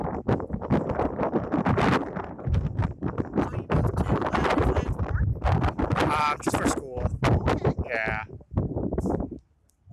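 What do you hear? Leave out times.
Voices talking, blurred by wind buffeting the microphone.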